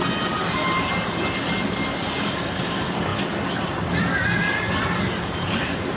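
Steady mechanical hum of an engine generator over a wash of city background noise, with a few faint, brief high squeaks about four seconds in.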